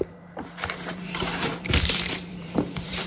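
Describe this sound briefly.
Plastic breast milk storage bags being handled and crinkled, in short rustles with a couple of light knocks. A steady low hum runs underneath.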